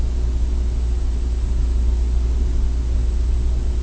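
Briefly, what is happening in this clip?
Steady low electrical hum and hiss from the recording setup.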